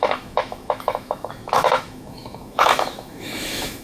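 Hard plastic clicks and knocks from a hand-pressed Play-Doh web extruder toy as it is worked and handled. A quick run of small taps comes over the first two seconds, with a louder clatter just before the two-second mark and another near three seconds, then a soft rubbing sound.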